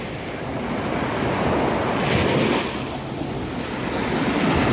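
Small waves washing up onto a sandy shore, one swelling and breaking more loudly about halfway through, with wind buffeting the microphone.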